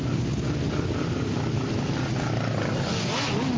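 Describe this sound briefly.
A group of motorcycles running together, engines idling in a steady low drone.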